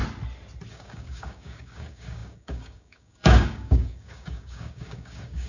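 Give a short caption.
Soft yeasted bun dough being slapped hard onto the work surface and folded over in slap-and-fold kneading.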